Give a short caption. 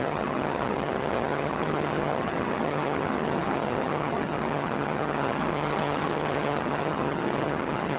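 Steady rush of a shallow, fast-flowing river running over rocky riffles, close to the microphone.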